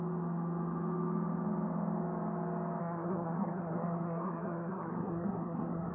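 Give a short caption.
Three gongs played with a mallet, their many overlapping tones blending into one steady, sustained wash with a strong low hum.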